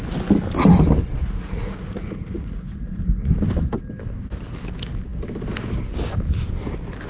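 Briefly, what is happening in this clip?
Handling sounds on a fishing kayak as a bass is unhooked and laid on a measuring board: scattered clicks and knocks over a low rumble.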